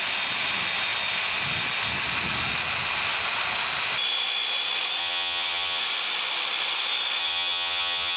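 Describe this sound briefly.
Electric saw motor and blade of a LightPro 3000 curb groove cutter running steadily as it cuts a lighting groove along a concrete landscape curb: an even hissing grind.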